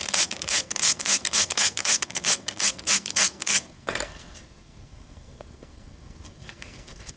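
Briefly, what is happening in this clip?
Red cordless power tool working the bolts out of a Ford 5.0 Coyote V8's valve cover.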